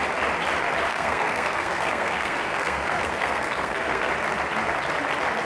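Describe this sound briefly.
Long, steady applause from a concert-hall crowd.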